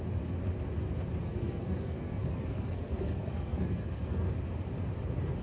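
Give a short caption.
Running noise heard inside the passenger cabin of a JR Central 383 series limited express electric train: a steady low rumble.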